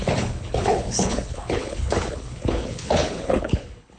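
Footsteps going down a flight of indoor stairs, about two steps a second.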